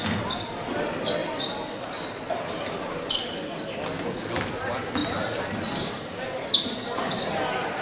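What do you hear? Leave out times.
A basketball being dribbled on a hardwood gym floor, with frequent short squeaks of sneakers, over the steady chatter of spectators in a large, echoing gym.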